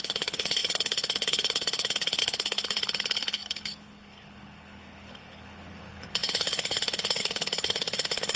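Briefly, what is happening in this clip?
Red handheld hydraulic breaker hammering into a concrete slab in four long spells with short pauses between them. Through the pauses the hydraulic power pack driving it keeps up a steady low engine hum.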